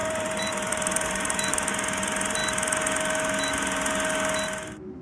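Steady machine-like hum and hiss with one held tone, cutting off suddenly about five seconds in.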